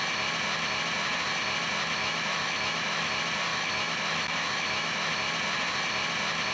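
Steady hiss of white noise, like television static, that starts abruptly and cuts off suddenly shortly before the end.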